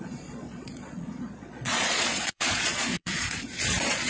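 Clear plastic clothing packets crinkling as they are handled and moved, starting about two seconds in. The sound cuts out twice, briefly.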